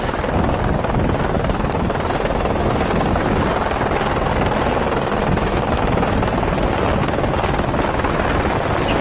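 Wind buffeting a helmet-mounted GoPro's microphone at speed, a loud, steady, rumbling rush, over the hiss of a snowboard gliding across packed snow.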